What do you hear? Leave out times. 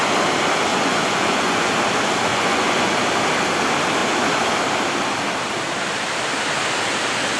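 Steady rush of flowing water in a mountain river, an even hiss with no breaks.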